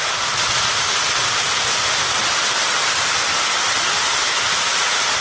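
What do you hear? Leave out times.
Torrential rain pouring down steadily.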